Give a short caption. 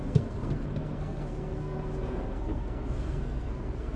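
Sandwich-making handling sounds behind a fast-food counter: several short bursts of rustling and crinkling.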